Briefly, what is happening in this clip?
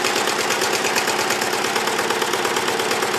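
Small diesel engine driving a concrete mixer through a belt, running with a fast even beat.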